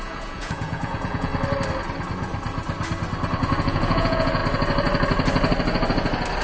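Motorcycle engine running under way, a steady pulsing throb that builds over the first few seconds. Near the end the sound jumps suddenly louder.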